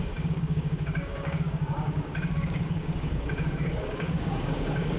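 A Yamaha Mio J scooter's single-cylinder fuel-injected engine is being revved by hand at the throttle. It runs unevenly, stuttering and not picking up, with a choked-sounding exhaust. This is the 'brebet' symptom of a fuel supply fault: the fuel pump pressure measures only 10–15 psi.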